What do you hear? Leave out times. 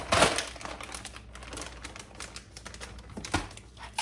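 Plastic snack bag of mini pretzels crinkling and rustling as it is handled and pretzels are picked out by hand, in several bursts with short quiet gaps between them.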